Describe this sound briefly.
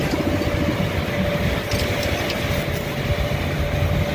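Tow truck engine running steadily: a low rumble with a steady whine held over it.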